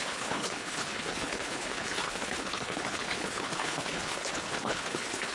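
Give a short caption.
Steady rain falling, with many separate drops heard as small ticks; it starts suddenly and holds even throughout.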